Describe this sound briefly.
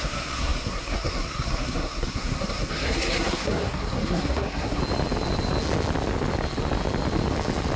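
Multirotor drone's electric motors and propellers running with a steady whine.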